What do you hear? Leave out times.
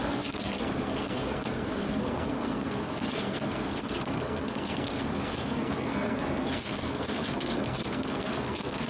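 Strips of palm leaf rustling, rubbing and clicking softly as fingers weave them through a plait, with scattered light ticks over a faint steady background hum.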